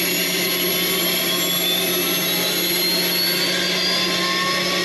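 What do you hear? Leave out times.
Radio-controlled scale helicopter on Align T-Rex 600 electric mechanics spooling up.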